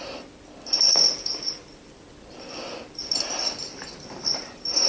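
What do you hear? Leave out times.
Dogs at play.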